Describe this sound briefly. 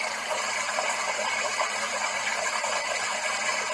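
Water splashing and trickling in a shallow stream pool.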